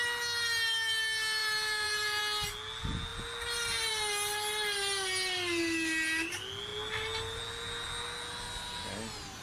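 Handheld corded rotary tool running at high speed with a steady whine while cutting a piece off a plastic door panel pad. The pitch sags around five and a half seconds in as the tool bites under load, comes back up, then winds down in a falling whine near the end as it is switched off.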